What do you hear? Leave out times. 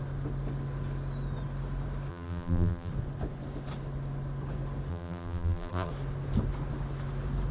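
A party boat's diesel running with a steady low hum, with wind on the microphone and a few brief knocks.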